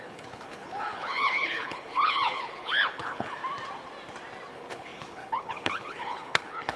대한민국 서울특별시 서초동 서울교육대학교 - SNUE playground, kids playing soccer
SNUE playground, kids playing soccer, nice reflection
서울교육대학교, 아이들 축구
서초구, 서울, 대한민국, 4 September 2019, ~15:00